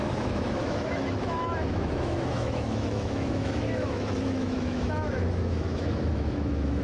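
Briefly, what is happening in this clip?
Several 602 crate dirt late model V8 engines running around a dirt oval, their pitch rising and falling as cars pass and swell under throttle on and off the corners.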